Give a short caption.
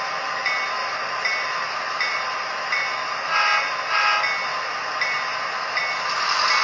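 HO-scale EMD GP38 model's Soundtraxx Tsunami sound decoder playing diesel locomotive sounds through its small speaker: a steady engine idle.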